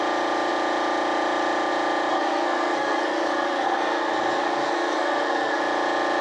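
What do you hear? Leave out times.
Shop air compressor running with a steady motor hum that holds constant pitch and loudness throughout.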